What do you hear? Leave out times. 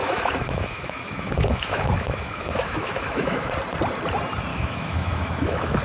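Swimming-pool water sloshing and lapping close by, with many small slaps and splashes as a swimmer goes under into a handstand and comes back up.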